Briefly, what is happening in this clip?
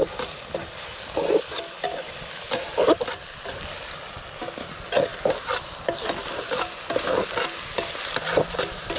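A ladle stirring pieces of sheep meat frying in a soot-blackened pot.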